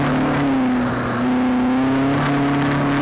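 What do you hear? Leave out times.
Proton Satria Neo's four-cylinder engine heard from inside the cabin under hard track driving, revving up through the gears and dropping sharply on lifts and downshifts.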